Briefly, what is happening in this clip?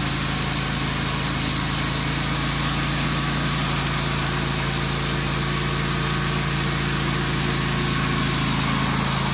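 The air-cooled gas engine of a Wood-Mizer portable band sawmill, just started.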